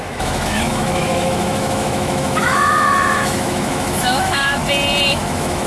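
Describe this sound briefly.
Air-cooled flat-four engine of a lifted VW Baja Bug running while the car drives, heard from inside the cabin.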